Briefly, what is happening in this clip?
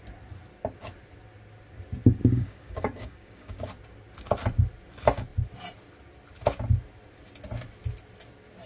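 Chef's knife chopping green onions on an end-grain wooden cutting board.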